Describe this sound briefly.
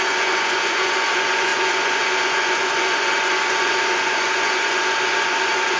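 Farm tractor's engine and transmission running at road speed, heard from inside the cab: a loud steady whine over the engine noise.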